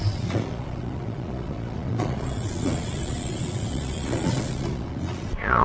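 Haas VF-2SS CNC vertical mill running with a steady low hum and a few knocks, with a high hiss for about three seconds in the middle. Near the end the loudest sound comes in: a whine falling steeply in pitch, the spindle winding down.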